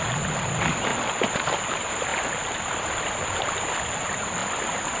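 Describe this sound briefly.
Riverside ambience: a steady high-pitched insect chorus over a faint hiss of flowing water, with a few soft scattered clicks.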